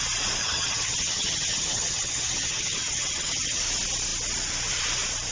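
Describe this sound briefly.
Air-powered grinder cutting into stone.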